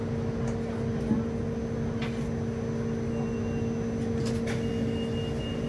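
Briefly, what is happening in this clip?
Steady electrical hum and rumble inside a Hong Kong Light Rail Phase III car, with a few light clicks.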